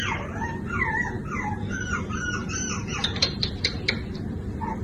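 Dog whining in a run of short whimpers that rise and fall in pitch, with a few sharp clicks about three to four seconds in.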